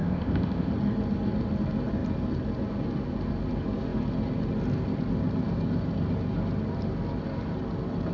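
Intermodal freight train cars rolling past, a steady low rumble of wheels on rail, with a brief knock near the end.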